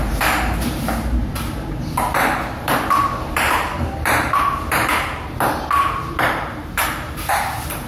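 A table tennis rally: the celluloid ball clicking off the paddles and bouncing on the wooden table, about two to three sharp hits a second, some bounces ringing briefly with a high ping.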